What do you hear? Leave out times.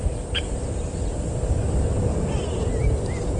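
Outdoor bush ambience: a steady wind rumble on the microphone.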